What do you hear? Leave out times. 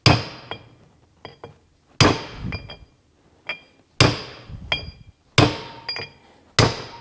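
A 3-pound hammer striking a driver to seat a new wheel bearing race into a cast trailer brake hub.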